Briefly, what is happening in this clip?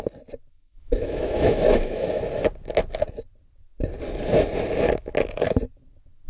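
A knife blade slicing through packed kinetic sand.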